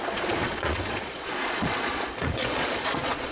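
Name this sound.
footsteps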